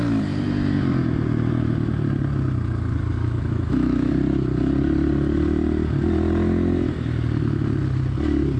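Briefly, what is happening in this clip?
Orion RXB250 dirt bike engine under way, its pitch climbing and dropping back over and over as the throttle is worked and the gears change.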